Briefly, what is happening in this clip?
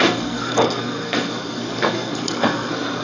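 Blizzard wind with blowing snow: a steady rush broken by irregular sharp ticks and patters of wind-driven snow and ice striking close to the microphone.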